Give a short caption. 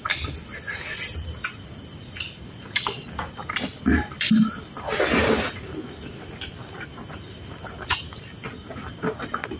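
Close-miked eating sounds.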